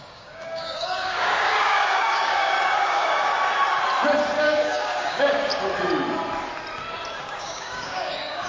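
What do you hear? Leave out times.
Basketball gym during a game: a basketball bouncing on the hardwood court under a mix of crowd and player voices echoing in the hall.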